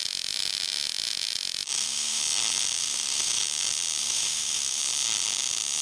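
MIG welding arc in short-circuit transfer on mild steel, crackling steadily. About one and a half seconds in it switches from a long wire stickout to a short one (half an inch or less), and the crackle becomes louder and crisper: the short stickout gives the better, crisper arc.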